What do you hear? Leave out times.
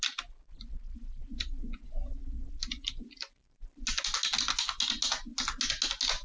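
Computer keyboard typing in quick runs of keystrokes.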